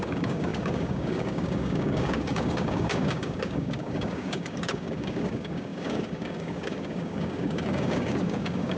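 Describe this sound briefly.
Pickup truck driving over rough ground through tall grass, heard from inside the cab: a loud, steady rumble of engine and tyres, with many sharp knocks and rattles as the truck jolts.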